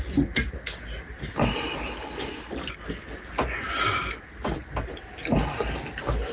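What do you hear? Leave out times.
Close-up eating sounds of people eating rice and curry by hand: chewing and mouth noises, fingers working food on metal plates, and a few light knocks of bowls and plates on the wooden table.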